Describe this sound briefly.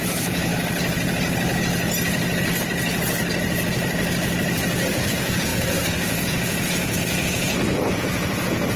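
High-pressure washer running steadily: a constant low machine hum under the hiss of the water jet spraying onto mud-caked tractor tyres.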